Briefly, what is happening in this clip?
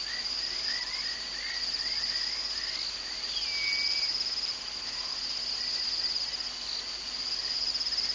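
Night insect chorus: a steady, high-pitched trill, with fainter short chirps underneath.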